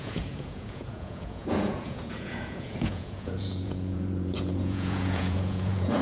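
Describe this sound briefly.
A razor knife scraping and cutting thick sealant along the top of a plastic clearance light bar on a van body.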